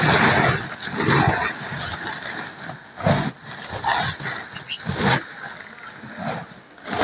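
A plastic sheet rustling and crackling as it is opened and shaken out, with chopped green fodder spilling out of it into a manger, in a long rush at first and then several short separate bursts.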